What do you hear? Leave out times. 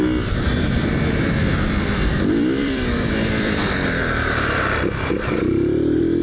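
Motorcycle engine held at steady revs while the bike is ridden on its back wheel in a wheelie, with wind noise over the microphone.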